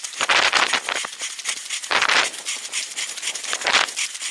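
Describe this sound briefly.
A person running on a thin snow cover.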